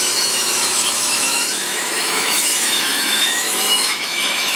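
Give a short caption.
Porter-Cable table saw running and ripping a rough-sawn board lengthwise, the blade's pitch dipping and recovering as it loads in the cut.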